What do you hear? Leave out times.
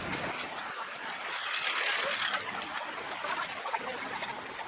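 A car passing on the road.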